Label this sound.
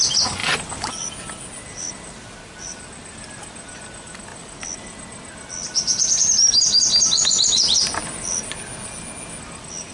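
bird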